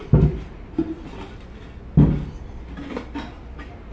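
Handling knocks of a vase built from ceramic tile strips as it is turned over and set down on a table: two dull thumps, the second louder, with a lighter knock between them and a little clatter near the end.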